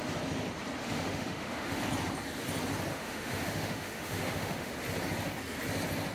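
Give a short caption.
DB Class 101 electric locomotive and its passenger coaches passing close by, with a rhythmic clatter of wheels over the rails.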